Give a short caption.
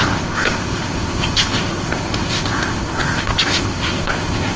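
Tennis ball being struck by rackets and bouncing on a hard court during a rally.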